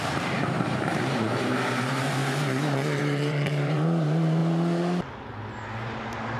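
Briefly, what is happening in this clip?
Rally cars at full throttle on a tarmac special stage, engines revving hard with the pitch climbing and stepping back at each gear change as they pass.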